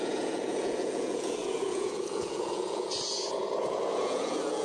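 Small electric motor and gearbox of a handmade RC model truck running steadily under load, the pitch rising a little near the end, with a brief hiss about three seconds in.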